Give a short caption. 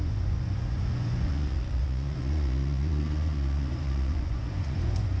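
2019 Ford Mustang EcoBoost's turbocharged 2.3-litre four-cylinder, fitted with a Turbonetics NX2 turbo, running on a chassis dyno.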